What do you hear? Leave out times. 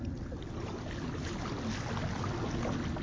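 Kayak paddle strokes splashing in choppy water, with wind buffeting the microphone.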